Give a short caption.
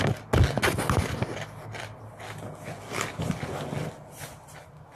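Handling noise close to the microphone.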